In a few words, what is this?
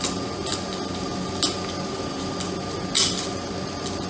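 screwdriver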